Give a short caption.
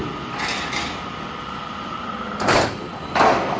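Roll forming machine for corrugated steel roofing sheet running steadily, with several loud sheet-metal clatters and rattles.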